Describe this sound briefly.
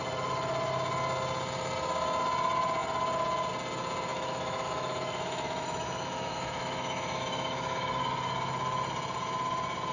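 Face mill with polished carbide inserts on a manual milling machine, cutting an aluminum water pump housing: a steady run of the spindle.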